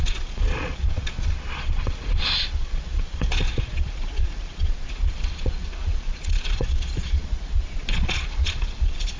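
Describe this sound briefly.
Scattered light metal clinks and rattles of climbing-harness carabiners and lanyard clips.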